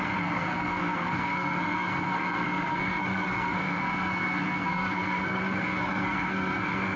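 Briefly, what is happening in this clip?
Electric countertop blender running steadily at full speed, puréeing bananas, with a steady hum and a high whine.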